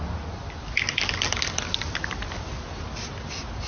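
Aerosol spray can of filler primer being shaken, its mixing ball rattling in a quick run of about eight sharp clicks, then short faint hisses of spray near the end.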